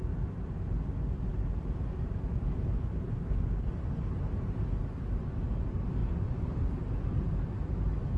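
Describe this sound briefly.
Cabin noise of a car driving on an expressway: a steady low rumble of tyres on the road and engine.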